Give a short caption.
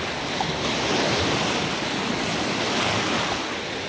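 Small Lake Superior waves washing and lapping steadily onto a sand beach.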